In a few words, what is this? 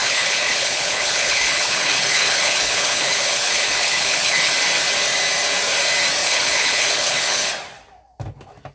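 hair dryer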